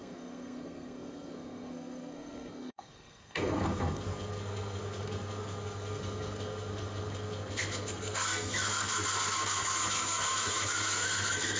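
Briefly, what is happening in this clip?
Steady hum of an H160 oxy-hydrogen torch generator while a brass fitting is soldered.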